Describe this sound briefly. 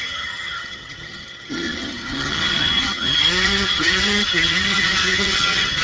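Dirt bike engine under riding load, revving up and dropping back again and again as the rider works the throttle and shifts gears.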